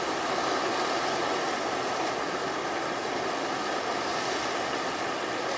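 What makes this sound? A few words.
ocean waves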